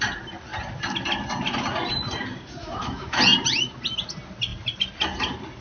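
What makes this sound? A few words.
goldfinch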